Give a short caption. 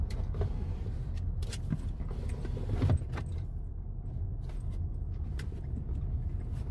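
Steady low rumble of a car's engine and tyres heard inside the cabin while driving.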